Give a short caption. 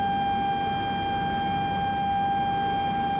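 E926 East-i Shinkansen inspection train standing at a station platform with its onboard equipment running as a steady hum and hiss.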